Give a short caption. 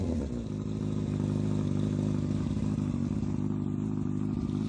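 2003 Honda CBR954RR's inline-four engine through a custom shorty exhaust, making two runs past at speed. The engine note climbs and holds high.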